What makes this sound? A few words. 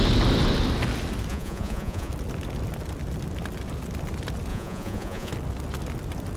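explosion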